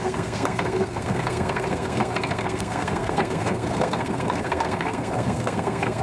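Horse-powered wooden inclined treadmill and small grain separator running: a steady, dense clatter and rattle of wood and moving parts, with a sharp knock under half a second in.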